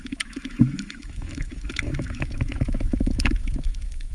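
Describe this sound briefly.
Underwater camera audio while snorkeling: a muffled low rumble of moving water, with many scattered sharp clicks and crackles.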